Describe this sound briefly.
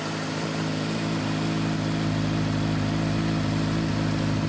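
A 2011 Honda CBR600F's inline-four engine idles steadily through an aftermarket Leo Vince exhaust.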